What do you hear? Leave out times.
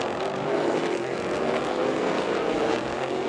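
Several race cars' engines revving hard through the gears, overlapping, their pitch climbing with each upshift and dropping between shifts.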